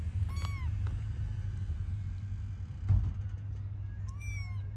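Kitten meowing: a short high meow about half a second in and another near the end. A single thump about three seconds in, over a steady low hum.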